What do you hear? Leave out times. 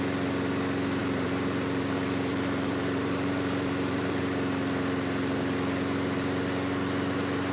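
Honda overhead-cam 160cc single-cylinder engine on a walk-behind lawn mower, running steadily at a constant governed speed, evenly and without misfire after a thorough carburettor clean.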